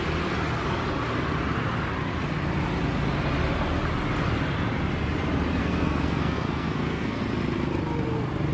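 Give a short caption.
Jet engines of a landing Boeing 777 twin-engine airliner, a loud, steady rumble on approach and rollout.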